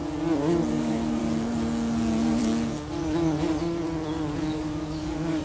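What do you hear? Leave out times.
A colony of buff-tailed bumblebees (Bombus terrestris) buzzing.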